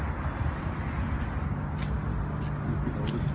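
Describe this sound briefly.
Steady low rumble of motor traffic.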